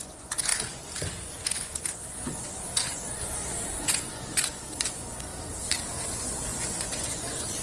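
Aerosol spray paint can spraying, a high hiss that comes in several short bursts, with scattered clicks among them.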